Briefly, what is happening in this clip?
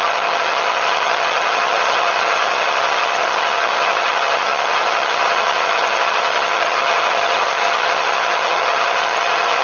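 Three-phase milling machine running a four-flute cutter through a steel lathe tool holder in a steady cut. A constant hum of machine tones sits under the hiss of the cutting, unchanged throughout.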